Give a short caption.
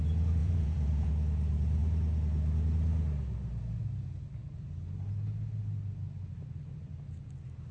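Jeep engine running low and steady as it crawls off-road.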